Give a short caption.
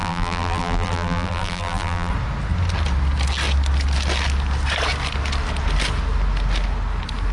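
Water sloshing in a plastic bag and the bag crinkling in the hands as fish and water are packed into it, with scattered sharp crackles. A steady low rumble of wind on the microphone runs underneath.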